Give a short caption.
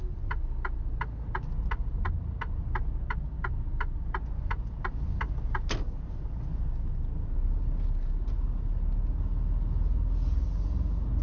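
Inside a Mercedes Actros truck cab.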